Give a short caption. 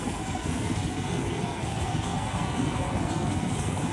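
Fire engine's engine running steadily at the kerb, a low even drone with no change in speed.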